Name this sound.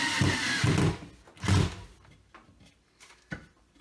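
cordless drill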